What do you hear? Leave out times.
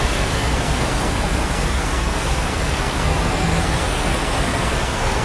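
Traffic driving through floodwater on a freeway.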